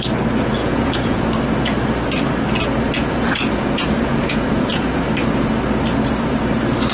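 Close-miked eating sounds of pizza and fried chicken: scattered short clicks and crunches of chewing and handling food over a steady low hum, with a louder crunch a little before the end as a pizza slice is bitten into.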